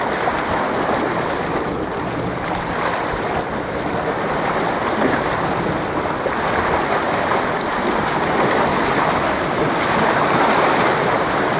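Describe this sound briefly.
Sea waves washing, with wind.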